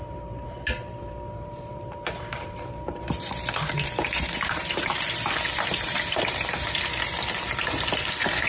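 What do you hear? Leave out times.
Sliced bell peppers, carrots and onion going into hot oil in a stainless steel frying pan.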